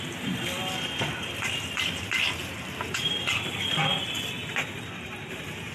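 Oil sizzling in a frying pan, with a string of sharp metal clinks and taps from a steel spatula and utensils.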